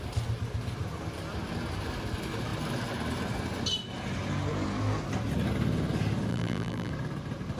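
Street ambience dominated by a small motorcycle engine running as it rides past close by, with people talking in the background and a short high-pitched squeak about three and a half seconds in.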